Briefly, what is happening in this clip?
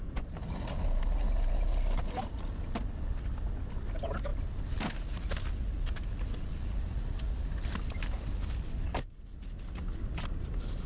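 Grocery bags being loaded into a car's back seat: scattered knocks, clicks and rustles over a steady low rumble.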